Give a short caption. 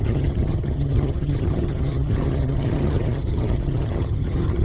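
Continuous rumble and rattle of a bicycle riding over cobblestones, the vibration picked up by a camera mounted low on the bike.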